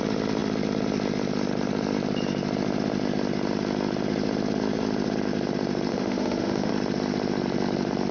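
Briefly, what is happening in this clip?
Stihl MS200T two-stroke chainsaw engine running.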